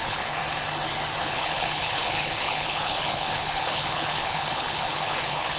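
Tomato masala sizzling steadily as it fries in an aluminium pressure cooker over a low-to-medium gas flame, with a faint steady low hum underneath.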